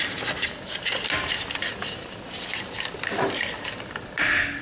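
Light clicks and taps of a caliper piston spreader clamp worked against the pads in a four-piston brake caliper, pressing the pistons back. There is a sharper click about a second in and a louder brief noise near the end.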